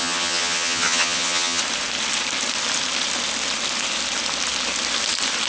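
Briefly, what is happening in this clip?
Steady sizzling from a large steaming aluminium pot of chicken legs and vegetables, broken several times by sharp clinks of metal tongs against the pot and a steel bowl.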